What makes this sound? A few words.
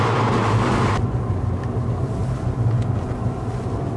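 police siren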